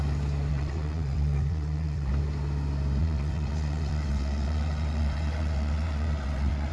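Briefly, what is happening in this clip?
Komatsu D20P bulldozer's diesel engine running steadily while it pushes fill, its low engine note shifting down and back up a few times.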